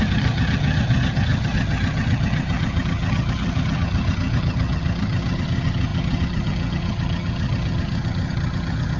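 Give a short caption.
2004 Kawasaki ZX-10R's 998 cc inline-four running through an aftermarket road-legal muffler.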